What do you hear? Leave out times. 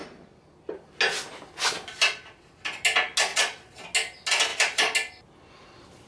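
Short metallic clinks and rattles, coming in quick clusters, as the bare-metal rear fender of a motorcycle is worked loose from its mounts with hand tools.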